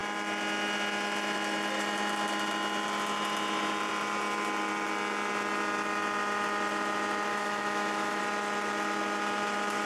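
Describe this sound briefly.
Spindle moulder with a power-feed wheel running steadily while machining a curved wooden arch moulding: a constant motor hum with a high hiss of cutting over it.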